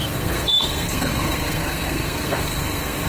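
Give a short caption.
Steady low background rumble.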